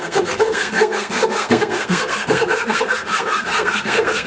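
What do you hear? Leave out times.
Japanese pull saw crosscutting a board, fast, even full-length strokes rasping through the wood.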